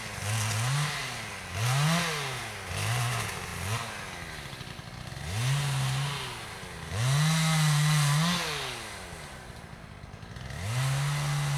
Lithuania, Utena, somebody cut trees
biking through the forest Ive spied two men cutting trees
22 September 2011